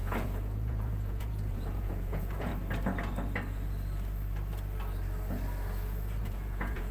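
Hitachi hydraulic excavator's diesel engine running steadily, heard from the cab, with scattered clunks and knocks as the bucket works the mud along the ditch bank.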